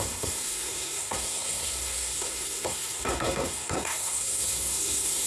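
Ground chili, shallot and garlic paste sizzling in hot oil in a nonstick wok as a wooden spatula stirs and scrapes it, frying the paste until fragrant. The sizzle is a steady hiss. It grows slightly stronger after the middle, with scattered spatula scrapes and a quick run of them about two and a half to three and a half seconds in.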